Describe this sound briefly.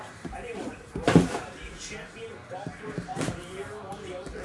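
Cellophane wrap crinkling as it is torn off a graded card slab, with scattered sharp clicks and knocks from the hard plastic slab and its box being handled. A faint voice, likely a TV broadcast, runs underneath.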